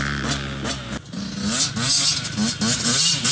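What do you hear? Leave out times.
Youth-sized Yamaha two-stroke motocross bike accelerating away over dirt.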